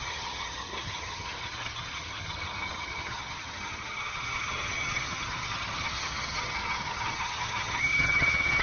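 Battery-powered TOMY Trackmaster toy trains running on plastic track, with a steady motor whir and wheel rattle. Near the end, three short high tones come in quick succession, each sliding up and then holding.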